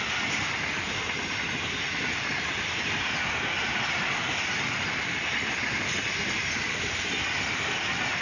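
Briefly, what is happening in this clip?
A ZCU-30 diesel-electric locomotive's multi-tone air horn sounds continuously as it approaches.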